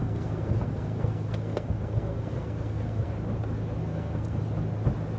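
Water taxi's engine running with a steady low drone while the boat cruises, with water rushing past the hull and wind on the microphone.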